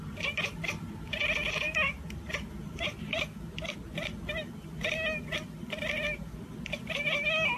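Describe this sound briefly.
Domestic cat meowing again and again: a string of short and longer meows, some rising and falling in pitch.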